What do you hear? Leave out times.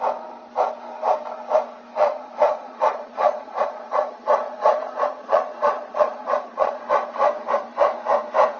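Sound-equipped On30 model steam locomotive pulling away.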